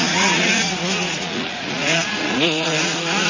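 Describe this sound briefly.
Engines of several small youth motocross bikes revving hard, rising and falling in pitch as they race past. The notes overlap and no single bike stands out.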